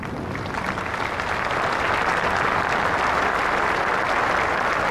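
Large crowd applauding, swelling over the first couple of seconds and then holding steady.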